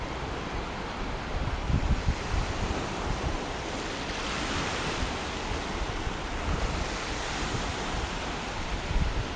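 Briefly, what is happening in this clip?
Small sea waves breaking and washing over sandy shallows.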